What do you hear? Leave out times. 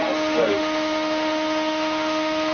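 Bedini-Cole window motor running at speed: a steady, even whine over a smooth hiss, a sound its builder likens to a turbine.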